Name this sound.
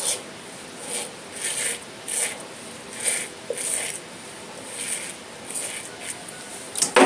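safety razor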